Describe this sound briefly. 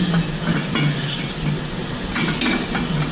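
Metal clinking and knocking as a steel spud piece is handled and seated into the bore of a steel valve pipe casting: a few irregular sharp knocks.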